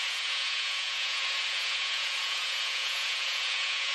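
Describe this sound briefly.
Guild angle grinder's abrasive disc grinding rust off a steel sprocket, a steady unbroken grinding hiss with a faint whine of the motor underneath.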